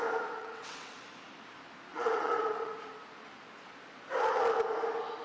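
A small dog giving three long, loud vocal calls of steady pitch, each about a second long and about two seconds apart.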